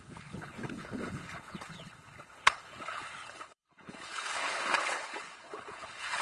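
Pond water sloshing and splashing as people wade and grope for fish in shallow water, with one sharp click about two seconds in. The sound breaks off for a moment near the middle, then the water noise returns as a steadier rushing.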